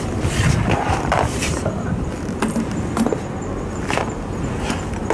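Light clicks and knocks of a Mikuni motorcycle carburetor, just removed from the engine, being handled and turned over in the hands, its parts and hoses tapping now and then.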